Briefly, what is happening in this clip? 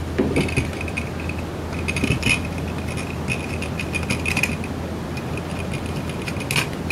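A screwdriver working a slotted screw in a metal gyroscope housing.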